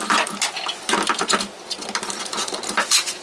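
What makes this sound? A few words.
drill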